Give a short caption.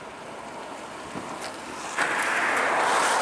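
Outdoor vehicle noise.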